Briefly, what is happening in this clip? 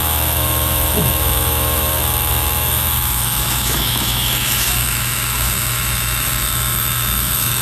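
Tattoo machine running with a faint steady buzz as it lines a stencil on practice skin.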